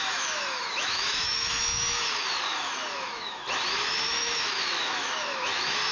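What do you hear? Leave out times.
Total TG107136UP 710 W corded impact drill running with no load.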